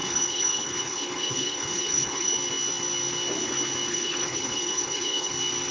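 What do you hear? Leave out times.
Greenworks electric pressure washer running steadily with a high whine, its water jet hissing against the pickup's wheel and lower side.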